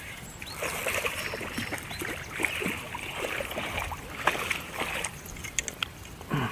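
Water splashing and sloshing as a hooked brown bullhead is reeled in through the shallows and dragged onto a muddy bank, with several sharp clicks and knocks along the way.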